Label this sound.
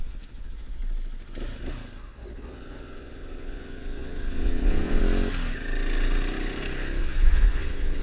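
dirt bike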